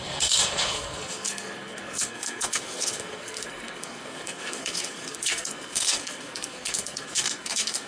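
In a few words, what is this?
rubber inner tube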